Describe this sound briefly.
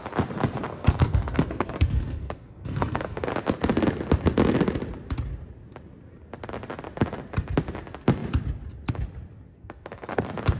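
Daytime fireworks display.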